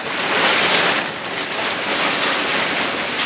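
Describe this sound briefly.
Wood-Mizer LX55 band sawmill cutting through a tulip poplar log.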